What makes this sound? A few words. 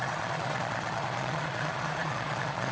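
motorcycle engine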